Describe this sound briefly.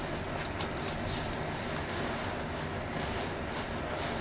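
Disposable isolation gown rustling and crinkling in scattered bursts as it is pulled off and gathered up together with the gloves, over a steady low hum.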